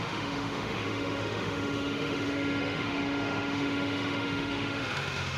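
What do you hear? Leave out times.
Diesel engine of an Eicher 557 tractor running, bogged down in deep mud.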